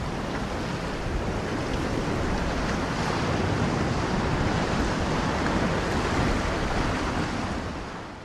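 Sea water washing and splashing around the camera at the surface, with wind on the microphone: a steady rush that fades out near the end.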